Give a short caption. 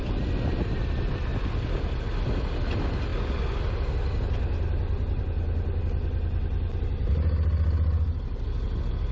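On-board riding noise from a Honda CTX700N motorcycle: a steady low rumble of engine and wind buffeting.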